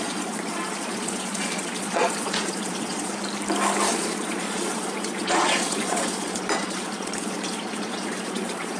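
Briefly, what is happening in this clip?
Thick fish curry simmering and bubbling in an aluminium pot over a gas burner, under a steady low hum.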